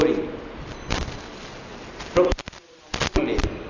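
A man's voice trails off. It is followed by a run of sharp pops and clicks in the recording, in small clusters, loudest a little past three seconds in.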